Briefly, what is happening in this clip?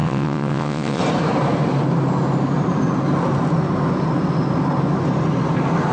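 Steady road and engine noise of a car heard from inside its cabin at low speed, with a low hum under it and a couple of brief swells from other traffic.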